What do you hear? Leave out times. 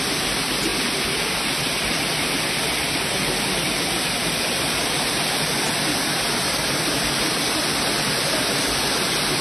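A waterfall and the rocky stream below it, water pouring and rushing in a steady, unbroken sound.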